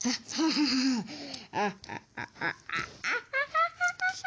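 A voice laughing and making gliding vocal noises, ending in a quick run of about six short, even 'ha' notes, with a few small knocks among them.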